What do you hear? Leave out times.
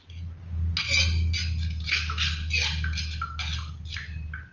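Cucumber salad being scraped by hand out of an earthenware mortar onto a ceramic plate: a string of short scrapes, clicks and wet rustles as the pieces slide out and the mortar knocks against the plate.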